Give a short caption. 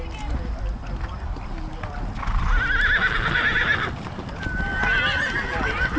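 Horses cantering on a sand arena, their hoofbeats a scattered run of dull knocks.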